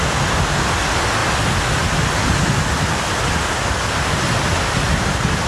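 Small waves breaking on the shore, a steady rushing noise, with wind buffeting the camcorder microphone in a low rumble.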